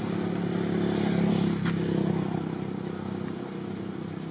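A passing motor vehicle's engine: a steady drone that swells to its loudest about one and a half seconds in and then fades away. A single sharp click about one and a half seconds in.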